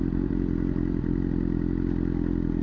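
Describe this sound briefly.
Superbike engine idling steadily at an even, unchanging beat.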